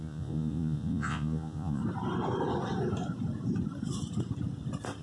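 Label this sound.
hand handling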